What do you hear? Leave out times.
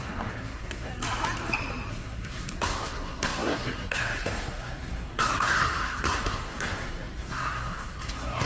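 Pickleball paddles striking a plastic ball.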